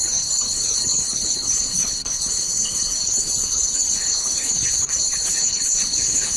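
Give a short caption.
Insect chorus: a steady, dense high-pitched trilling of crickets.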